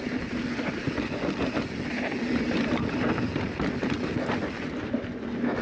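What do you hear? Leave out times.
Mountain bike descending a trail at speed: a steady rush of wind on the camera microphone and tyre noise on dirt and gravel, with frequent sharp clicks and rattles from the bike over the rough ground.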